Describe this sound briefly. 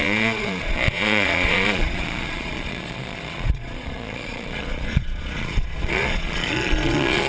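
Honda CRF150R single-cylinder four-stroke dirt bike engine revving hard under race load, its pitch repeatedly climbing through the revs and dropping at each shift or throttle-off, with a steady rushing noise over it.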